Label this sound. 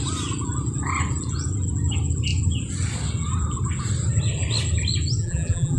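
bird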